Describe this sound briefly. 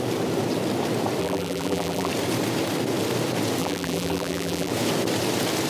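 Steady rushing noise of an outdoor nature ambience.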